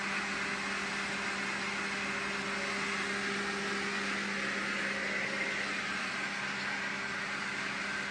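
Tractor engine running steadily at a constant speed, an even hum with no change in pitch.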